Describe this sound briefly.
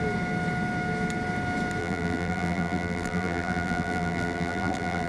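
Cabin noise of an Airbus A350-900 taxiing, heard beside the wing: its Rolls-Royce Trent XWB engine at idle gives a steady whine of several held tones over a low rumble.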